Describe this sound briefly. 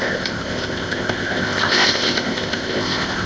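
Steady noise of a small fishing boat at sea: an engine running low under water slapping at the hull.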